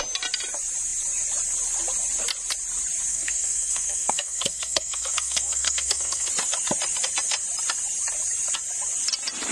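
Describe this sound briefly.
Riverside ambience: a steady high insect buzz over running water.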